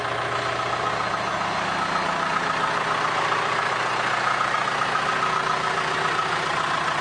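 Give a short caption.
1998 John Deere 310E backhoe's four-cylinder diesel engine idling steadily.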